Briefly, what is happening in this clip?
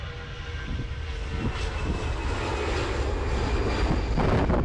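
Jet airliner's engines whining and rumbling as it moves along the runway.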